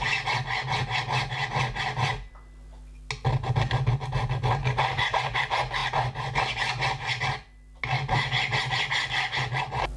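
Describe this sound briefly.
Hand file rasping on a small steel part clamped in a bench vice, in a quick, even run of strokes with two short pauses.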